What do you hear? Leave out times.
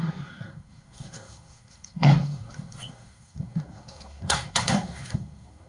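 Classic Mini rear wheel hub being worked down over its greased stub axle by hand, a tight fit.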